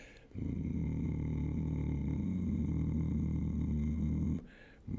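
A male bass singer's attempt at a very low subharmonic note, a steady growling drone held for about four seconds, then a short breath and a second held drone. He judges it only about halfway there.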